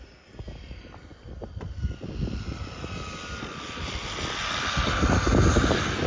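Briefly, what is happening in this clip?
Radio-controlled model airplane's propeller motor whining while it lands, the pitch slowly falling as it is throttled back.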